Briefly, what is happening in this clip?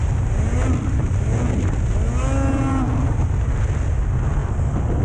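Snowmobile engine running under the rider.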